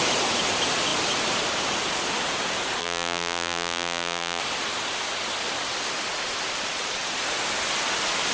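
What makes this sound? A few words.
ocean waves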